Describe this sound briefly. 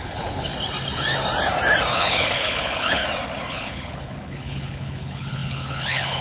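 Arrma Senton RC short course truck's electric drive whining up and down in pitch again and again as it accelerates and slides on asphalt, with tyre squeal from its nearly bald Duramax Speedtreads street tyres.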